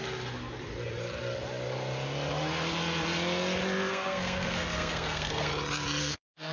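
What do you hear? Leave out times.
Historic racing car engines climbing a hill course under hard acceleration. The pitch rises through each gear and drops at each shift.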